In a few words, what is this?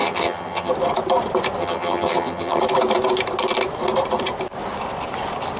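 power drill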